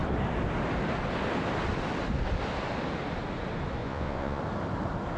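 Wind buffeting the microphone over steady surf breaking on the shore.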